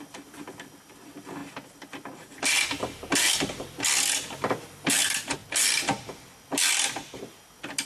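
Ratchet wrench turned back and forth to tighten a screw on a car window regulator support, its pawl clicking in a run of short bursts roughly every two-thirds of a second, starting about two seconds in.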